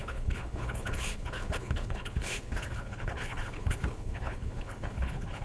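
Pen writing on paper, a faint run of short scratching strokes as words are written, over a steady low hum.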